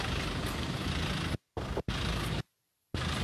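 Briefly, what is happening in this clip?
Steady street noise of road traffic, broken several times by abrupt drops to dead silence where the recording is cut.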